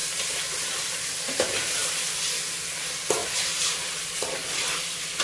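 Raw chicken pieces sizzling as they are sautéed and stirred in a metal pot, with a metal spoon knocking against the pot a few times.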